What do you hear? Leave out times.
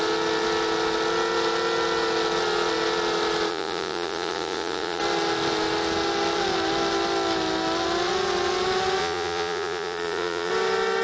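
Brushless motors and propellers of a 250-size FPV racing quadcopter whining steadily in flight.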